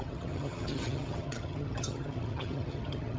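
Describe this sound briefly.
Close-miked eating by hand: chewing and crunching raw onion slices and rice with mutter paneer.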